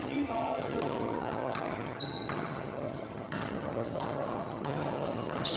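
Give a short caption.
Live youth basketball play in a large, echoing hall: the ball bouncing on the wooden court, with players and coaches shouting and calling.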